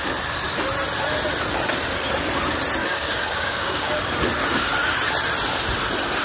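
A pack of electric Traxxas Slash RC short-course trucks racing on dirt: motor whine rising and falling over a steady hiss of tyres and gravel, with one sharp knock right at the start.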